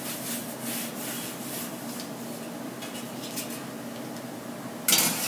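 Cloth wiping a perforated metal autoclave tray: faint, repeated rubbing strokes.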